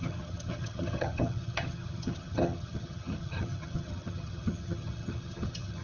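Oil heating in a black iron kadai on the stove for tempering: faint scattered ticks and small crackles, with one sharper tick about two and a half seconds in, over a steady low hum.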